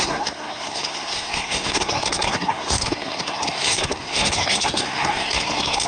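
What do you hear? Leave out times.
Steam wand of a De'Longhi espresso machine frothing milk in a stainless steel pitcher.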